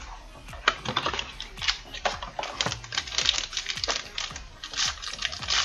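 Irregular light clicks, taps and crinkles of hands handling a Tier One baseball card box and opening the foil-wrapped pack inside it.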